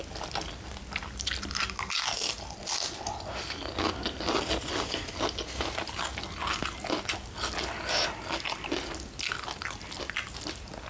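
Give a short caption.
Close-miked eating sounds: wet chewing of rice and chicken picked up by hand, broken by crisp crunches of a pink kerupuk cracker.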